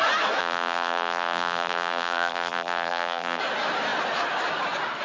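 Sitcom studio audience laughing, one long laugh that runs on without a break.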